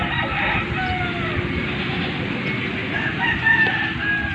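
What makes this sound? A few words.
rooster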